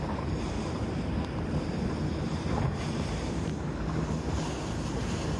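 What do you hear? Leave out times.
Wind buffeting the microphone on a moving tour boat, over the steady drone of its engine and the rush of water along the hull.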